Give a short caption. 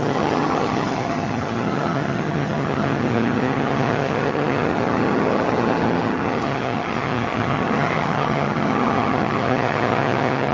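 Car engine heard from inside the cabin, rising in pitch as the car accelerates and dropping back at each gear change, over steady road and tyre noise.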